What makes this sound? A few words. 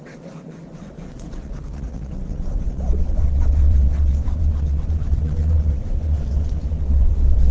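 rumble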